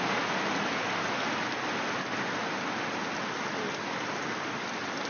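Steady rain falling: a dense, even hiss with faint ticks of single drops.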